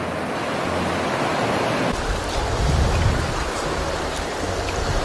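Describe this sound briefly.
Rushing river water, a steady hiss.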